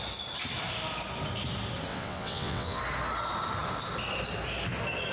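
Basketball game sound on a hardwood gym court: the ball being dribbled and played, with many short, high sneaker squeaks.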